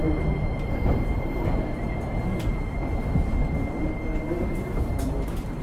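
Interior running sound of a JR East E231 series 1000 commuter train, an unrenewed car: a steady high whine over the rumble of wheels on rail, with a few sharp clicks from the track. A weak air-conditioning unit is running in the car.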